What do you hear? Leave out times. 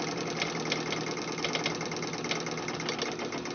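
A United States Blind Stitch Machine Model 99WB-1 starts up and runs steadily, a motor hum under a fast, even clatter of the needle and hook stitching a trouser hem.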